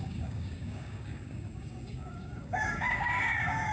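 A rooster crows once near the end, a single short crow lasting about a second and a half.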